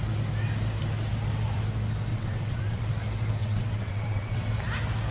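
Outdoor ambience: short high bird chirps and whistled glides repeating every second or two over a steady low hum.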